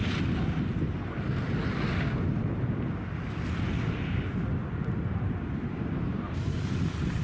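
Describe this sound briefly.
Wind buffeting the camera microphone: a steady low rumble with a few brief hissing swells.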